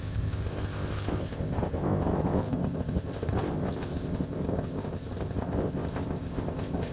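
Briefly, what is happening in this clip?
Class 37 diesel-electric locomotive on the move, its English Electric 12CSVT V12 diesel engine running loud and steady. A high whistle rises and falls in pitch a few times over the engine.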